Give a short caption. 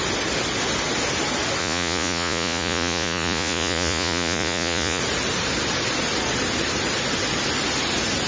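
Steady rushing of a waterfall, an even, unbroken noise.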